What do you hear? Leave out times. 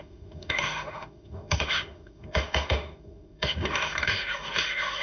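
A spoon stirring hot chocolate in a mug, scraping around the inside in short swishes.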